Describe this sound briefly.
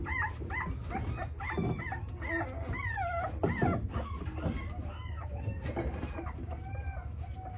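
Young puppies whimpering and squeaking in many short, high cries that rise and fall, with scattered clicks and taps between them.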